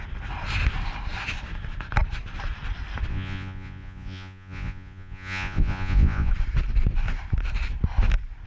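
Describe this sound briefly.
Footsteps crunching and scraping over loose rock and scree.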